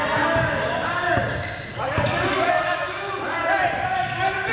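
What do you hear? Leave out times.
Basketball dribbled and bouncing on a hardwood gym floor during live play, with players' and onlookers' indistinct shouts and calls, echoing in a large gymnasium.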